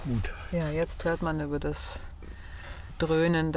Weetfeld, Hamm, Germany - Ersatz-Aue entlang der Autobahn...
Looking at the Wetlands along the Motorway…
“Citizen Association Against the Destruction of the Weetfeld Environment”
(Bürgergemeinschaft gegen die Zerstörung der Weetfelder Landschaft)